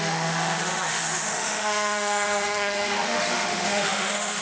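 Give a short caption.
Several 1600 cc touring race cars' engines running together at racing speed, their overlapping pitches rising and falling as the cars pass.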